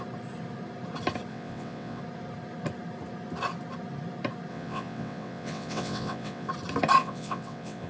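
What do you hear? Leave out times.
Knife slicing cooked lamb shoulder blade chops on a wooden cutting board, with irregular taps and clicks of the blade and metal tongs against the board, over a steady background hum.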